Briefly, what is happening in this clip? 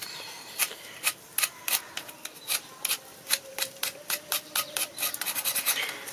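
Sharp irregular clicks and scrapes of a large kitchen knife blade working over a fire-singed chicken head, scraping off the charred skin and beak.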